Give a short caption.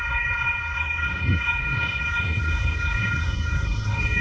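Railroad crossing warning bell ringing at an even quick rhythm.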